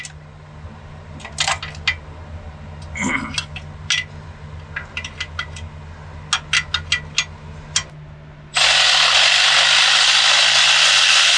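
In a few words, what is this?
power tool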